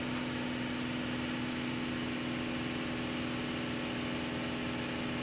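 Cummins 4BT 3.9-litre turbocharged four-cylinder diesel running hard and steady at about 2,450 rpm under load on an engine dynamometer, at 18 psi of boost. The drone holds even throughout.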